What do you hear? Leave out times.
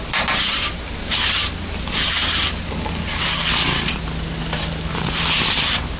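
A domestic cat purring steadily while a sticky lint roller is rolled over its fur in repeated short, crackling sweeps.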